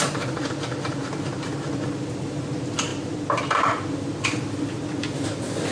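Scattered light clicks and taps of hands handling small tools, screws and the plastic case of a handheld antenna analyzer on a workbench, loudest in a short cluster about three and a half seconds in, over a faint steady hum.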